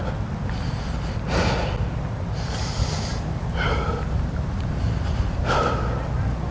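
A runner's faint, heavy breathing as he walks to recover from a running interval, one breath every second or two.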